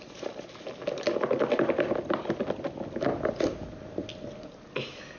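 Quick light clicks and taps of paper food containers and utensils being handled during a meal, densest in the middle and tailing off, over a faint steady hum.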